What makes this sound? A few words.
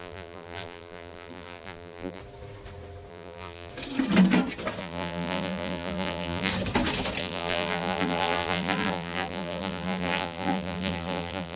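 running tap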